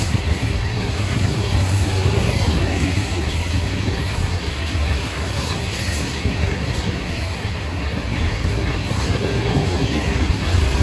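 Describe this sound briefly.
A loaded freight train of hopper cars rolling steadily past at close range, a continuous heavy rumble with the wheels clicking over the track now and then.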